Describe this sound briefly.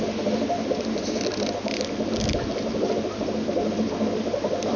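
Steady low electrical hum, with a few short clicks and scrapes.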